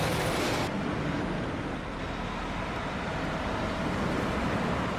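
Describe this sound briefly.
Scania fire engines driving past one after another, their diesel engines running steadily over road noise.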